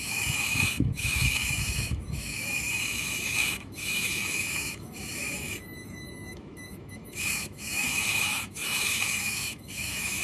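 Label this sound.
RC car motor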